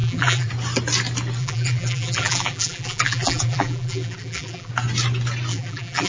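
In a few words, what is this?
computer keyboard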